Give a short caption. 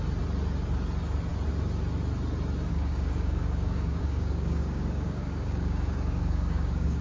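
Passenger launch boat's engine running at low speed, a steady low drone that grows louder at several points as the throttle is worked while the boat comes alongside the dock.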